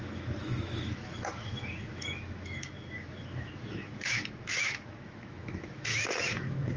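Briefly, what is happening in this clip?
Cordless drill-driver spinning in several short bursts, driving screws into a plastic motorcycle headlight housing.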